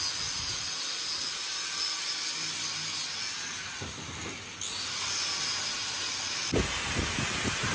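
Handheld angle grinder cutting into a metal exhaust pipe, a steady hissing grind while the pipe is trimmed to fit a turbo. Its sound changes suddenly about four and a half seconds in, and near the end it gives way to a run of irregular metal knocks.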